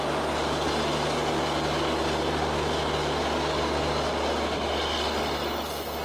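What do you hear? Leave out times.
Coaches of the arriving Duronto Express rolling slowly past, a steady rumble of wheels on rail, over the steady low hum of a diesel locomotive.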